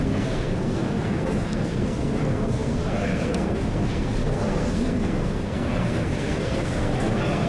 Himmelfahrtlirche, Gustav-Meyer-Allee, Berlin - before the concert
audience, murmur of voices before the concert, Himmelfahrtskirche Humboldthain
(Sony PCM D50, Primo EM172)